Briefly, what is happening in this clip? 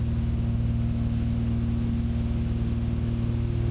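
Britten-Norman Trislander's wing-mounted six-cylinder Lycoming piston engine and propeller in flight, heard from inside the cabin right beside the engine. It makes a loud, steady drone with a strong low hum and higher overtones, over a constant rush of air.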